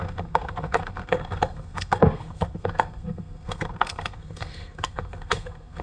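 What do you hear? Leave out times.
Fingertips dimpling soft, oiled focaccia dough in a metal pizza tray.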